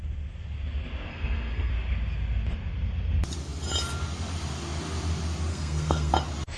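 A few sharp metallic clinks of cast-iron brake discs being handled and knocked together, over a steady low rumble.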